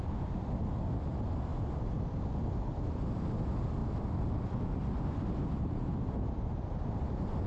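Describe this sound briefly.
Steady rushing road noise from a car driving at moderate speed: tyre rumble and wind buffeting the microphone, with no change in level.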